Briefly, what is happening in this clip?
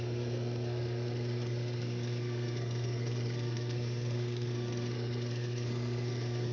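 Small metal lathe running at a steady speed with an even hum, spinning an antique sewing machine handwheel while oiled suede leather is pressed against it to burnish the metal.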